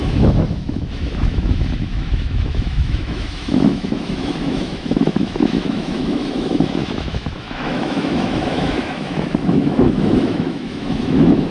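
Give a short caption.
Wind buffeting an action camera's microphone as a snowboard slides down a groomed slope, its edge scraping and hissing on the snow.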